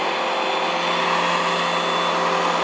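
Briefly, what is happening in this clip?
6-gallon, 2.25-horsepower Shop-Vac wet/dry vacuum running with a Kenmore power nozzle: a steady motor whine over a rush of air as it is worked over a rug.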